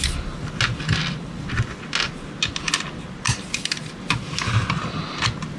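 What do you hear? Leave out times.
Pen-style electric precision screwdriver whirring in three short runs, driving the screws that close a hot glue gun's plastic housing, its motor pitch sliding as each screw turns. Small clicks and knocks from handling the tool and the glue gun between the runs.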